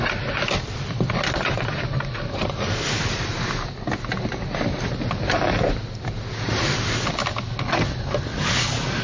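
Scattered light clicks and rustling as a power cord is pushed and folded up under a vehicle's plastic dashboard trim by hand.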